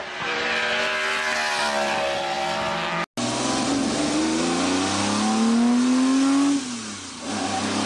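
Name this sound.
race car engine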